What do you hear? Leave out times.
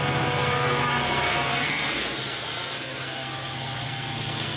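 A diesel-hauled NJ Transit passenger train running past, its engine drone low and steady and its wheels squealing on the rails.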